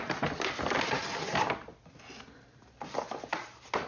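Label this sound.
paper bag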